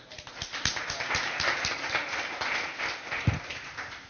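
Audience applauding. The clapping swells just after the start and tapers off near the end.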